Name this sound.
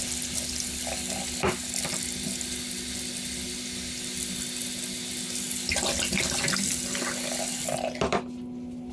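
water tap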